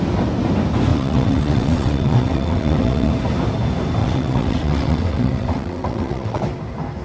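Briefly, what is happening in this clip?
Trenitalia high-speed electric trainset departing and pulling past, its wheels rumbling and clattering over the rail joints.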